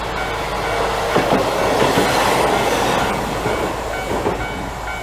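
A Hankai Electric Tramway tram passes over a level crossing close by. Its wheels click over the rail joints, the sound swells to its loudest in the middle and then fades. The crossing's warning bell rings in a steady repeating pattern, heard most plainly at the start and again near the end.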